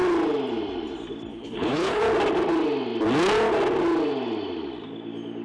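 Nissan GT-R R35's twin-turbo V6 revved through an Armytrix turbo-back exhaust with its valves open. Three quick throttle blips: one right at the start, then two more about one and a half and three seconds in. The pitch rises and falls with each, and the engine settles back to a steady idle near the end.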